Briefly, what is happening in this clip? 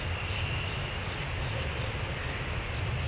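Insects trilling faintly in the woods, a high steady buzz that swells and fades, over a constant low rumble.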